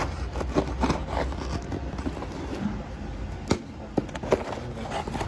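Scissors cutting and slitting packing tape on a cardboard shipping box: irregular scraping and crackling, with a couple of sharp knocks about three and a half seconds in.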